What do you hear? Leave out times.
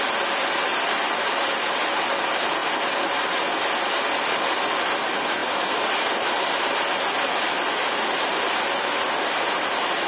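Steady road and wind noise inside a moving car, an even hiss that holds at the same level throughout.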